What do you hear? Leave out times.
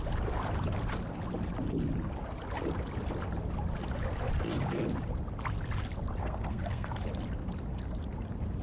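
Kayak paddling: the blades of a double-bladed paddle dipping into and pulling through the water in repeated strokes, each entry a short splash, over a steady low rush of water and wind.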